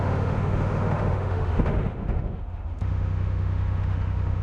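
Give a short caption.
Single-engine propeller plane's engine and propeller droning steadily, heard from inside the cabin.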